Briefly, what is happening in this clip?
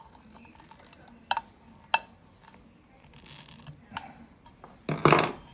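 A screwdriver and small metal screws and spacers clicking and clinking against a brass barometer case as the screws are worked out. Scattered light ticks.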